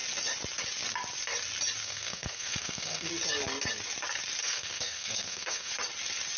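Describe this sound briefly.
Chopped white onion sizzling and frying in hot oil in a wok, stirred with a spatula that clicks and scrapes against the pan many times at an irregular pace.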